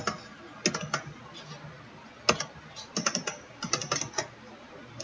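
Computer keyboard typing: scattered keystrokes, with a quick run of them about two thirds of the way through.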